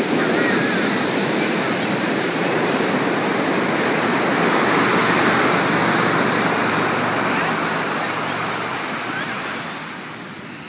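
Ocean surf breaking and washing up a sandy beach: a steady rush of white water that eases off about eight seconds in as the wash recedes.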